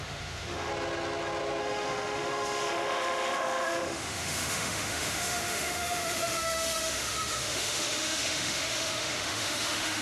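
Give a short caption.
Diesel locomotive air horn sounding: a brief blast.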